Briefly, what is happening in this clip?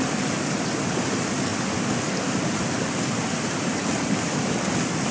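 Fast-flowing stream rushing over rocks in whitewater rapids, a steady, unbroken wash of water noise.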